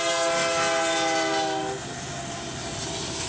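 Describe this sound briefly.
BNSF freight train led by GE C40-9W locomotives passing close by.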